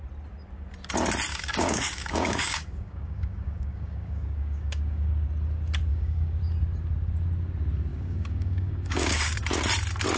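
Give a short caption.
Echo CS-2511P top-handle two-stroke chainsaw being pull-started.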